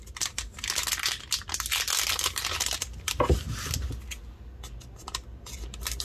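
Foil booster pack wrapper crinkling as it is handled, with a dull knock about three and a half seconds in, then scissors cutting into the top of the pack near the end.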